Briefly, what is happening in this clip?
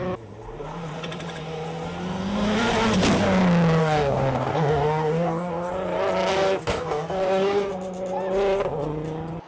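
Suzuki SX4 WRC rally car's turbocharged four-cylinder engine accelerating hard through the gears, its pitch climbing and falling back at each upshift, with a couple of sharp cracks.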